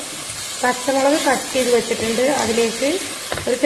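Sliced onions sizzling in hot oil in a pot as a wooden spatula stirs them. A woman's voice talks over the frying for most of the stretch.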